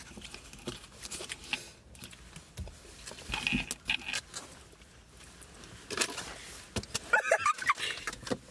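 Irregular rustles and clicks of things being handled and shifted about inside a car, with a short squeaky burst about seven seconds in.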